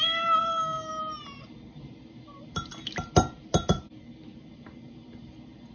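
A single drawn-out high-pitched cry early on, then a metal measuring spoon clinking against a glass measuring cup in a quick run of six or so sharp clinks about halfway through, while soy sauce is measured by the tablespoon.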